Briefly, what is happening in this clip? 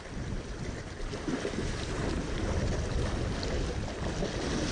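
Wind buffeting the microphone over waves washing and splashing against jetty rocks, a steady rush that swells and eases.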